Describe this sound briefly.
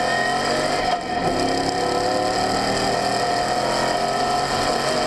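Onboard sound of an Apexocet Formula 500 race car at speed: its two-stroke engine running hard, its pitch sweeping up and down through the corners.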